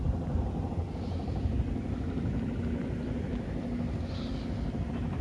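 Wind buffeting the microphone in open desert: a steady, uneven low rumble.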